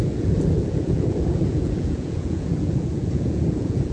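A deep roll of thunder that peaks at once and then slowly dies away over a few seconds.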